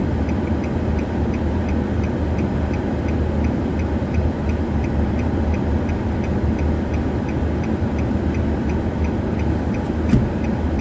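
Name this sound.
car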